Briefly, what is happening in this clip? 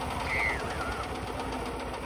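Kubota RT140 walk-behind tractor's single-cylinder diesel engine running steadily under load with a fast, even knocking beat as it pulls a plough through dry soil.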